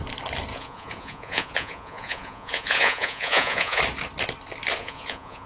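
Plastic trading-card pack wrappers being handled and crumpled: an irregular run of sharp crinkles and crackles, loudest about two and a half to three and a half seconds in.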